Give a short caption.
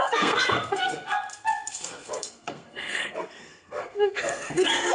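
A dog whining and yelping in high, gliding cries: the excited greeting of a dog whose owner has just come home.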